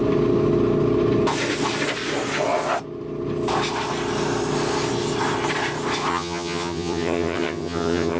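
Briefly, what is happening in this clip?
Handheld air-fed spot sand blaster spraying abrasive onto a steel truck frame.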